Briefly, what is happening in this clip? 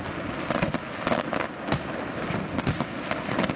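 Aerial fireworks display.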